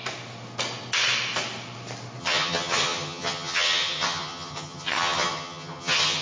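Eskrima sticks clacking in a Balintawak strike-and-block drill: sharp stick-on-stick hits and slaps against the blocking hand, about one a second, often in quick pairs, each ringing briefly in an echoing hall.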